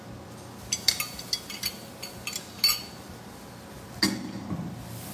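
A spoon clinking against a bowl in a quick run of light clinks, followed by one louder knock.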